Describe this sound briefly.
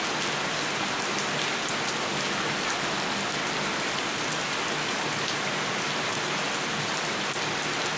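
Steady rain falling, an even hiss with scattered sharp drop ticks.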